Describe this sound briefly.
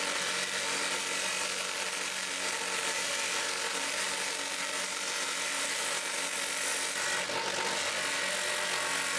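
Old bench drill press running a homemade sanding drum, with wood pressed against it and sanded to a bevel: a steady motor hum under the rasp of abrasive cloth on wood.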